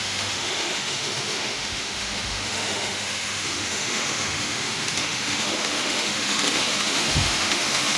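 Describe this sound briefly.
N gauge model train running on the track: a steady whirring hiss of the small motor and wheels rolling on the rails, swelling a little at times as it passes closer.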